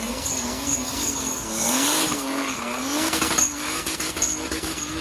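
Drift car running a gymkhana course, its engine revving up and down in quick swings with tyres squealing. Near the end the engine holds a steady high note.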